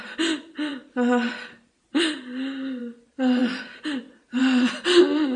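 A woman sobbing: short, broken catches of voice and gasping breaths one after another, with a longer wavering cry about two seconds in.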